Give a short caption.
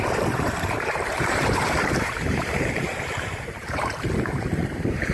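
Wind buffeting the microphone over shallow surf washing in.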